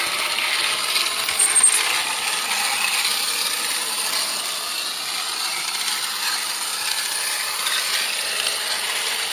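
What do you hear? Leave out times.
HO-scale model train running on its track, heard from on board: a continuous mechanical running noise of motor and wheels.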